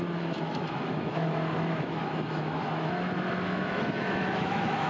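Ferrari 360 Spider's 3.6-litre V8 running hard at high speed on a race track. Its note drops once right at the start, then holds and climbs slowly, with wind and road noise underneath.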